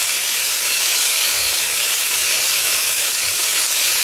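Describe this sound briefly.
Pork frying in a hot cast iron wok, a steady sizzle.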